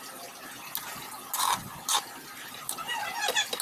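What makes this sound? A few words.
wok and spoon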